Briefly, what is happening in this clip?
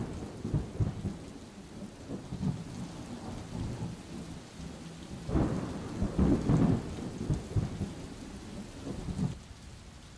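Thunderstorm.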